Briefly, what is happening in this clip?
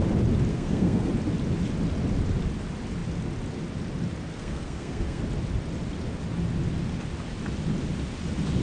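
Thunder rumbling again and again over steady rain.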